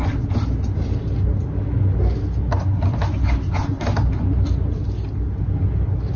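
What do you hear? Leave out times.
Small hand tools working on an opened smartphone: scattered clicks, taps and short scraping sounds in clusters.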